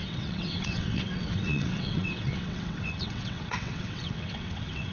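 Outdoor ambience of small birds calling in short high chirps over a faint steady insect drone and a low background rumble, with one sharp click about three and a half seconds in.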